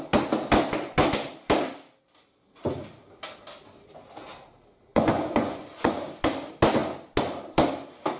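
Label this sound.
hammer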